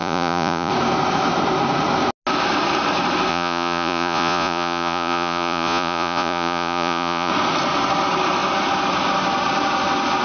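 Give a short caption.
HKJ250 animal feed pellet production line running.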